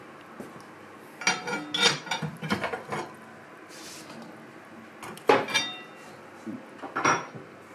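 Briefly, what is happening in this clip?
Metal clattering and clanking as a pan of foil-wrapped fish is loaded into a cast-iron wood stove: a run of rattling knocks.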